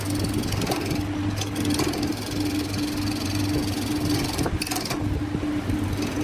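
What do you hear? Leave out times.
Wood lathe running, with a hand-held turning tool scraping into a large spinning wooden blank.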